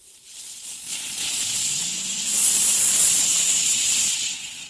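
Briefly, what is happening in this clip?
Ground-spinner fireworks from a Lesli Spinner Pack igniting.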